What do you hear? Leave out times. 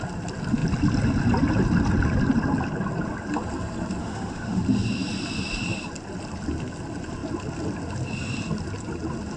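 Scuba diver breathing through a regulator, heard underwater.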